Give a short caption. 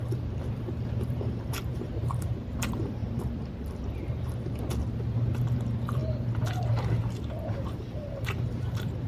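Close-miked chewing and mouth sounds of a person eating rice and egg curry by hand, with many small wet clicks and smacks over a low steady hum.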